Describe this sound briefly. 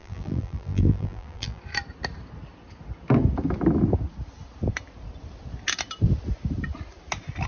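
Shochu pouring from a glass bottle into a glass jar of ume plums, the stream splashing onto the fruit and the liquid as the jar fills.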